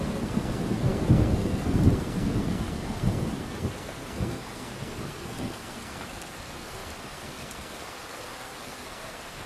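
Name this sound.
thunderstorm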